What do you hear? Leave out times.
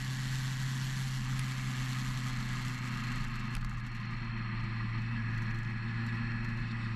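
Motorcycle engine running at a steady cruise, with wind and road noise rushing over the bike-mounted camera.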